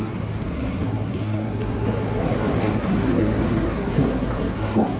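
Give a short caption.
A steady low mechanical hum over a continuous rumbling noise.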